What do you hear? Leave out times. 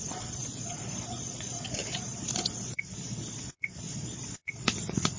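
A steady, high-pitched chorus of crickets trilling in the evening.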